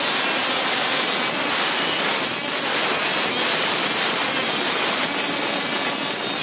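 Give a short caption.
An 18-volt brushless cordless angle grinder running steadily, its cut-off disc grinding a straight cut into a metal sheet as it is pushed along a guide.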